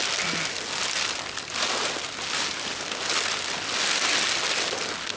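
Clear plastic sheeting crinkling and rustling as it is pulled down over a person lying inside it. The sound comes in several uneven surges and is loudest about four seconds in.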